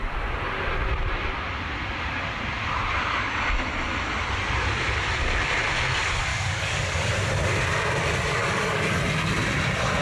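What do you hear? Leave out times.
Jet engines of a Boeing 737-800 airliner roaring at go-around thrust as it passes low and climbs away.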